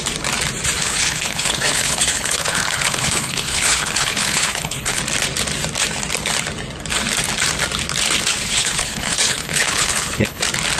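Small plastic bags of diamond-painting drills crinkling as they are handled and sorted, an irregular crackle throughout.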